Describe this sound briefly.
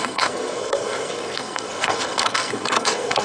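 Irregular light clicks and taps of lace being bunched up and pressed onto a chicken-wire heart, the wire rattling under the hands.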